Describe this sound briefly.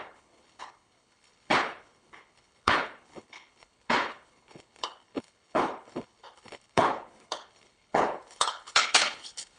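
Ball peen hammer striking a thin aluminum fender panel laid on a sandbag, setting a body line for a recessed bead.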